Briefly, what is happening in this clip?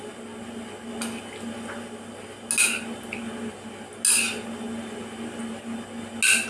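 Metal chopsticks clinking against a ceramic bowl.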